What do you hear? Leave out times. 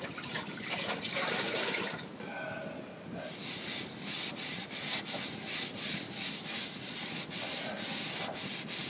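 Damp sponge rubbed over dried joint compound on drywall.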